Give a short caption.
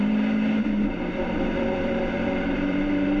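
BMW 2002 race car's four-cylinder engine running hard under load, heard from inside the stripped cabin.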